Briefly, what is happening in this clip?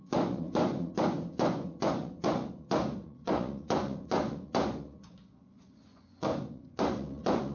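Body hammer tapping down the seam of a glued-on sheet-metal wheel-arch patch panel.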